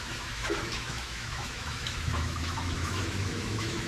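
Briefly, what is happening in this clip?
Shallow creek water running and splashing along the floor of a concrete box culvert and dropping in a small waterfall at its outlet into the creek bed, echoing inside the culvert.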